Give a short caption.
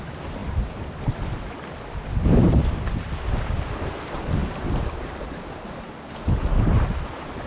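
Sea waves washing and splashing against concrete breakwater blocks, with wind buffeting the microphone.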